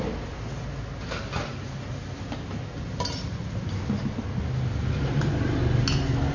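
A few sharp clinks and knocks of utensils and dishes at a food stall, the sharpest about halfway through, over a steady low hum.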